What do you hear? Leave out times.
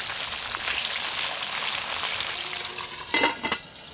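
Hot mustard oil sizzling in a kadai as the fried magur (walking catfish) pieces are lifted out, with a few sharp knocks of the spatula against the pan.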